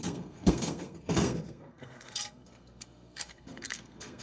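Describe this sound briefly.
Irregular metallic clinks and clatters as a brass CO2 regulator and an open-end wrench are picked up, turned over and knocked against a hard surface while the wrench is fitted to the pressure gauge's fitting.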